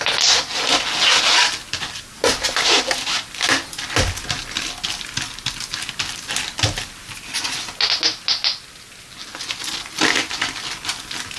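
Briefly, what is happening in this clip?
Flexible plastic bath mat being handled by hand: bent, slid and smoothed flat, giving crinkling, rustling and small clicks in uneven bursts.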